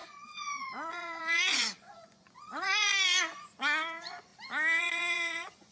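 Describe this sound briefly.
Husky-type puppy howling in a string of about six short calls with wavering pitch, several sliding upward.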